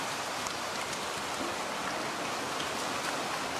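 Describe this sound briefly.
Water pouring from a pipe and splashing into a fish pond: a steady rushing and splashing.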